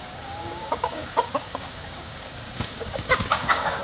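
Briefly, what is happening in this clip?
Hens clucking faintly.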